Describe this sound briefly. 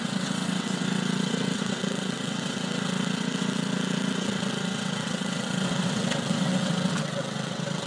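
Muck-Truck motorised wheelbarrow's small engine running steadily.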